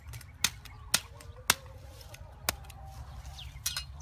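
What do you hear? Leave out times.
Cleaver blade striking thin bamboo stalks.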